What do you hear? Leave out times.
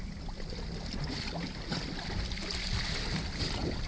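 Small boat's Yamaha 100 hp outboard running at low speed in a big ocean swell, with water sloshing and splashing around the stern and wind buffeting the microphone.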